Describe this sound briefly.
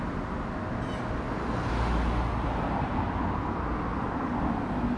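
Street traffic.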